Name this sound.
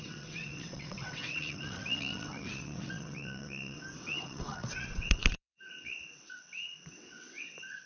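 bird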